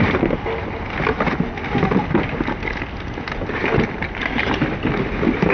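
Objects being rummaged through and handled: rustling and clattering with scattered knocks, the sharpest about two and a half seconds in, and a busier burst of clatter near the end.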